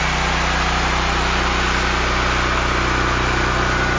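Honda-powered Black Max 7000-watt portable generator running at a steady, even speed, running good after its start.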